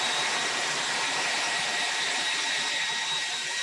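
A hair dryer runs steadily on one setting, a continuous rush of air with a thin, steady whine. It is being used to dry a fresh coat of chalk paint.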